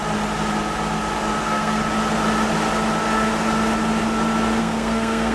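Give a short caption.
Electric commuter train heard from inside the passenger car while running at speed: a steady rumble of wheels on rails with the whine of the electric traction motors.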